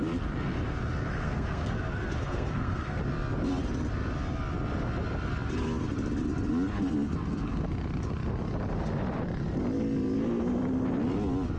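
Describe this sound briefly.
Yamaha YZ250X single-cylinder two-stroke dirt bike engine under way, its revs rising and falling over and over as the rider works the throttle, with wind rumble on the microphone.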